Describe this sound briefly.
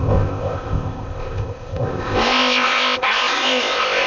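Ski-Doo 800 two-stroke snowmobile engines revving in deep powder, the revs rising and falling repeatedly.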